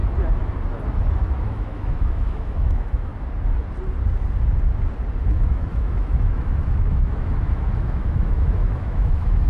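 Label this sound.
wind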